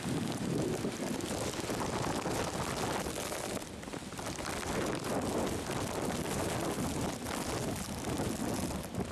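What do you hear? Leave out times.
Typhoon wind and driving rain.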